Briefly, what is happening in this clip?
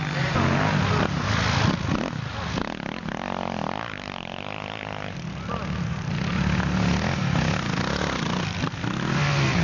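Motocross bikes racing past on a sand track, their engines revving up and down as they go by.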